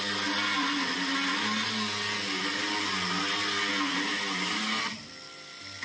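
Parkside PWSAP 20-Li D4 cordless brushless angle grinder cutting a rusty steel rod with a cut-off disc: steady grinding. The noise eases off for about a second near the end as the disc lifts from the cut, then resumes.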